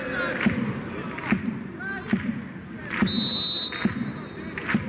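A large supporters' drum beaten in a steady beat, a little faster than one stroke a second, over crowd voices. A whistle blows once, about three and a half seconds in.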